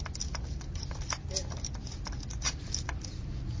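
Irregular light metallic clicks and ticks from a thin-walled spark plug socket and extension turning a new spark plug into its hole until it snugs up tight.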